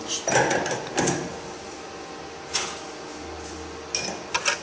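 Small metal parts of a Bosch diesel injector being handled and fitted by hand in a bench holder: a brief rattling rub about half a second in, a single click near the middle, and a few quick sharp clicks near the end.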